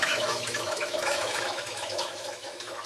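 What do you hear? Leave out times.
Water splashing and sloshing in a bathtub as two ducklings swim and bathe.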